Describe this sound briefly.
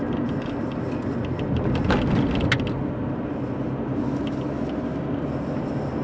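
Steady road and engine noise of a car driving, heard from inside the cabin.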